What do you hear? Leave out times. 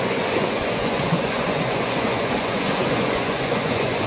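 Shallow river rushing steadily over a rocky riffle.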